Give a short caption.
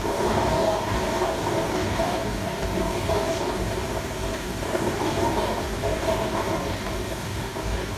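Aquarium filter or pump running.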